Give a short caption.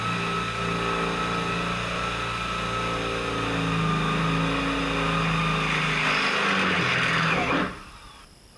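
Electric drill with an 11/32-inch bit drilling out a hole in the sheet-metal rocker panel.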